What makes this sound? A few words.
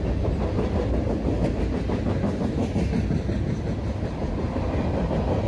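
freight train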